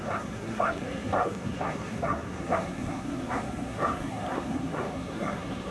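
A dog barking over and over at an even pace, about two barks a second.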